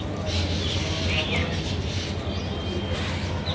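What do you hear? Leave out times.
Small birds chirping in short, scattered calls that slide up or down in pitch, over a steady low rumble.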